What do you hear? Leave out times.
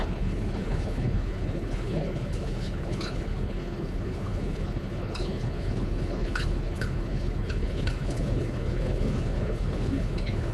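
Steady low mechanical hum with indistinct background voices, and scattered light clinks of a spoon and fork on a plate.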